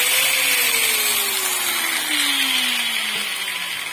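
Electric angle grinder running and then winding down, its pitch falling steadily and the sound fading.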